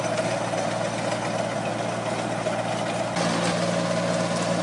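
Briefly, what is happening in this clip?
Engine of a heavy farm machine running steadily at an even speed.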